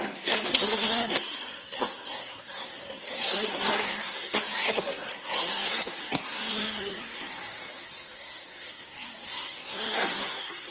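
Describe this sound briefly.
RC monster truck driving hard on a smooth indoor floor: its motor whines up and down in pitch with the throttle in several surges, with squeals as it accelerates and turns.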